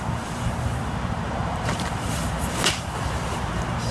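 A golf iron striking a ball off an artificial-turf tee mat: one sharp, short click nearly three seconds in.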